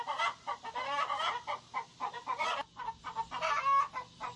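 Several chickens clucking: a busy run of short, quick calls that overlap one another.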